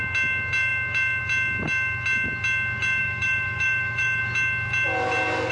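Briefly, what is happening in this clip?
Union Pacific manifest freight train passing.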